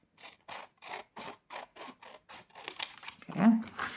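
Scissors cutting through a folded sheet of black paper, a steady run of short snips about three a second. A brief louder sound follows near the end.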